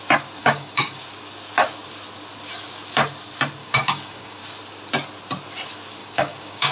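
A cooking spoon stirring frying minced meat and freshly added tomatoes in a pan, knocking sharply against the pan about a dozen times at an uneven pace, over a faint sizzle.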